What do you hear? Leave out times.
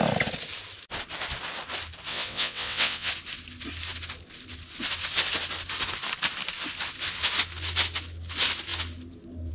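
Stihl 250 two-stroke chainsaw revving.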